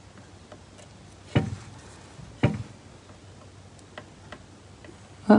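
Light taps and clicks of small craft items and tools being handled and set down on a tabletop. Three sharper knocks stand out, the last, near the end, the loudest, with a few faint ticks between them.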